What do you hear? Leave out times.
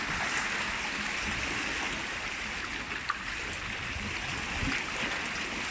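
Seawater washing and lapping among the concrete tetrapods of a breakwater: a steady wash with a few small splashes.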